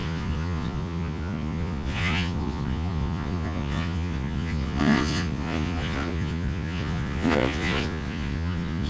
Riemst, Belgique - The Albert canal
One of my favourite place : at night it's cold, snuggled in a sleeping bag, drinking an hot infusion, looking to the barges driving on the canal, far away the very beautiful Kanne bridge. One of the boat was the Puccini from Remich (Luxemburg, MMSI: 205522890), and I sound-spotted it driving 3 times !